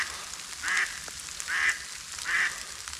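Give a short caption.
A hen duck.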